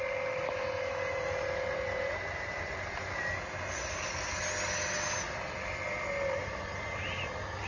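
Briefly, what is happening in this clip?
Small electric motors and gearboxes of radio-controlled excavators and dump trucks whining in short spells that start and stop, over a steady background hiss, with a few sharp clicks.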